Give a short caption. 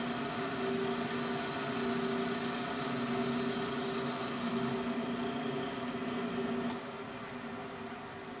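Vertical milling machine running.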